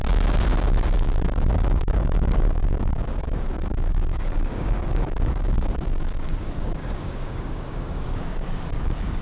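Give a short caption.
Loud wind rush and road noise from riding through city traffic.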